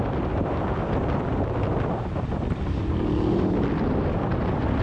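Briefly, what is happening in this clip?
Steady wind rushing over the microphone of a handlebar-mounted camera on an electric scooter riding at speed, mixed with road noise.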